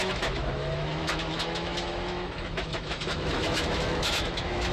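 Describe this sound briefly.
Mitsubishi Lancer Evolution IX rally car's turbocharged four-cylinder engine, heard from inside the cabin, repeatedly rising and falling in pitch as it accelerates and shifts gears at speed on gravel. Stones clatter against the car throughout.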